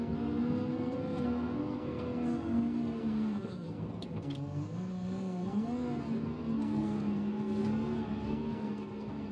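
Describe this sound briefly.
Wheel loader's diesel engine working under changing load, heard from inside the cab.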